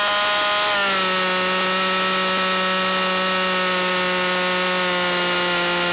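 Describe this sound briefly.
Fuel-burning engine of an aerobatic RC model aeroplane, heard from the onboard camera in flight, running as a steady high drone. Its pitch shifts with the throttle.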